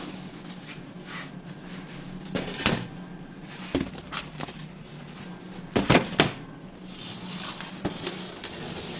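Clatter at a commercial deck oven as crusty loaves are set on and moved across the metal oven deck: several knocks and scrapes, the loudest pair about six seconds in, over a steady low hum.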